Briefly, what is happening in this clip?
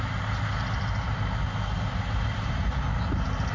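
International Harvester tractor pulling a New Holland round baler while baling hay, its diesel engine running steadily and growing louder as it comes closer.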